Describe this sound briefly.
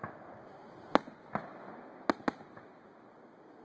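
Fireworks display.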